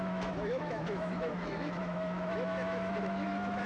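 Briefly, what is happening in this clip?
Ford Focus WRC rally car driven flat out on a tarmac special stage, heard from inside the cockpit: its turbocharged four-cylinder engine runs hard, stepping in pitch through gear changes, under a high whine that slowly rises.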